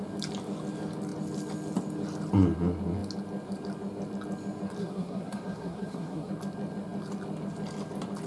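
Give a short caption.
Eating with the hands from steel plates: many small clicks of fingers working rice and curry against the metal, along with chewing. Underneath runs a steady hum and hiss, like a running tap or an appliance.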